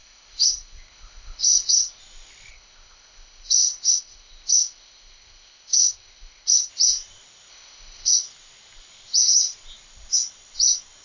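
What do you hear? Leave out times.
A small bird chirping.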